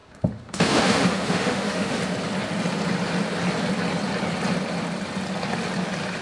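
Evapo-Rust rust remover poured in a steady stream from its pail into a plastic bin, splashing onto the bin's bottom. A short knock about half a second in comes just before the pour starts.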